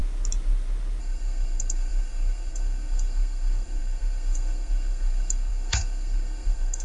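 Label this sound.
computer mouse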